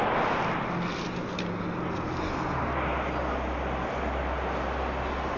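Steady deep roar of Mount Bromo's active crater venting gas, a continuous rumble with a low hum under it.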